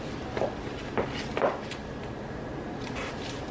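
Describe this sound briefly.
Irregular light taps and knocks from a person moving about while putting on and handling a leather handbag with a chain strap.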